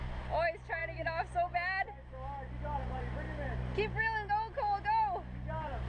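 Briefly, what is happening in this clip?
Sailing catamaran motoring under way: a steady engine hum with water rushing past the hulls.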